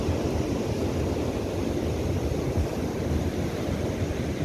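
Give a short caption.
Steady wash of ocean surf breaking on a sandy beach, with wind rumbling on the microphone.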